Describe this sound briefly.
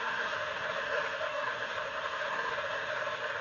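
FPV quadcopter's brushless motors and propellers running in flight: a steady whine whose pitch drifts slightly up and down with the throttle.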